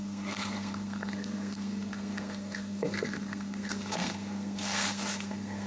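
Foil-paper wrapper of a roll of Mentos mints crinkling and tearing as it is picked at and bitten open, with two sharp crackles about two and a half and three and a half seconds in and a short rustle after them.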